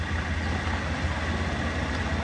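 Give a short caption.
Vehicle engine idling steadily: an even low hum with a faint steady high whine over it.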